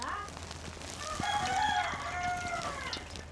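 A rooster crowing once: a long, arching call of about two seconds that begins about half a second in.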